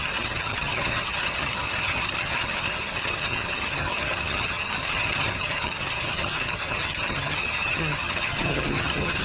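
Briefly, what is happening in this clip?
Heavy rain on a car's roof and windshield, heard from inside the cabin as a steady hiss.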